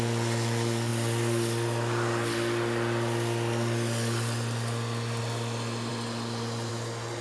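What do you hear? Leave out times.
Spear & Jackson 40V cordless rotary lawnmower running with a steady, constant-pitch hum as it cuts grass.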